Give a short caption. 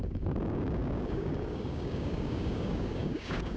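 Wind rushing and buffeting the camera's microphone in a tandem skydive freefall.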